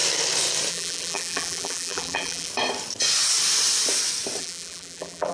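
Hot tadka oil with fried garlic, onion and green chillies poured from a steel pan into cooked masoor dal, sizzling loudly. The sizzle flares up sharply about two and a half seconds in, with a few metal clinks just before, then dies down as the dal is stirred and the spoon knocks against the pot.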